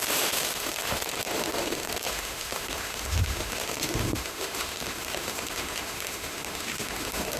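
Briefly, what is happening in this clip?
Dry grass rustling and crunching underfoot.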